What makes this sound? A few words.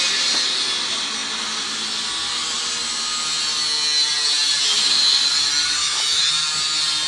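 motor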